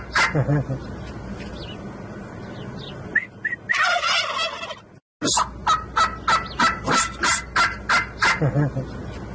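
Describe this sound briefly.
Domestic turkey toms gobbling.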